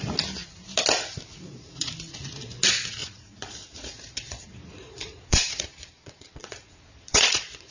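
Four sharp, separate clicks or taps, spaced a second or two apart, from hard crafting tools being handled on the desk.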